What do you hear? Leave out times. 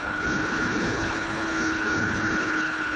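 RC model plane's motor and propeller, heard from a camera on the airframe, whining at a steady high pitch.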